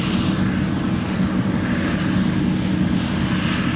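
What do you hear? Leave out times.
Claas Xerion tractor working on a maize silage clamp, a rough steady engine noise.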